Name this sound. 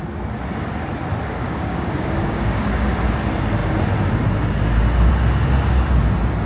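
street traffic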